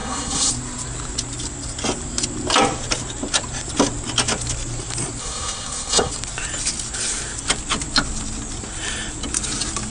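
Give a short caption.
Intermittent metallic clinks and knocks of hand tools, the engine hoist chain and a loosened motor mount being worked in a car's engine bay.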